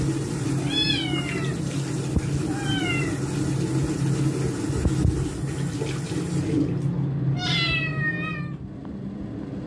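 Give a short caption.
Scottish Fold kitten meowing loudly and repeatedly, about eight meows each falling in pitch, in protest at being bathed.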